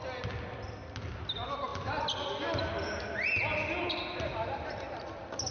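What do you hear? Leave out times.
A basketball being dribbled on a hardwood court, bouncing repeatedly in a large, empty indoor arena.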